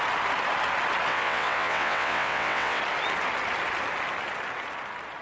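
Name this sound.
applause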